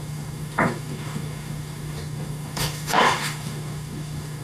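Chef's knife knocking on a wooden cutting board while cutting a bell pepper: a light knock about a second in and a sharper, louder knock about three seconds in, over a low steady hum.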